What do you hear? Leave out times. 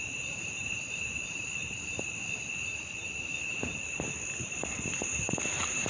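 Crickets chirring continuously, a steady high-pitched trill.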